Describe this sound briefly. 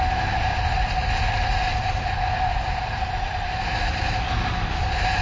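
A moving motorcycle.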